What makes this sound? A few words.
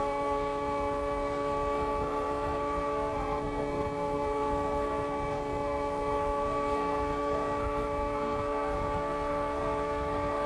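car engine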